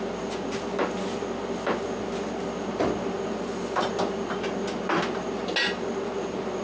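A series of about six sharp knocks and clanks of hard objects, irregularly spaced, the loudest two a little past halfway, the second ringing briefly like metal, over a steady hum.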